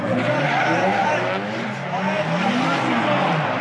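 Gymkhana competition car drifting around the course, its engine revving up and down several times in quick swells, with tyres skidding.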